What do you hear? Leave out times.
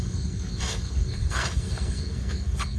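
Night insects, crickets, trilling steadily and high over a low rumble, with scattered clicks and knocks of camp gear being handled on a table.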